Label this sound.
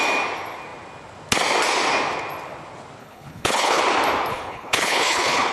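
gunshot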